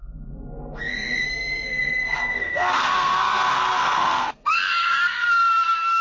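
Two long, shrill screams of the tormented damned, over a low pulsing drone. The first scream turns harsh and ragged partway through and breaks off; a second, wavering scream follows straight after.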